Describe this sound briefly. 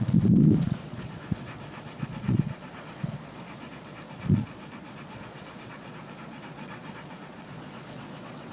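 A dog panting close by in short runs of quick breaths.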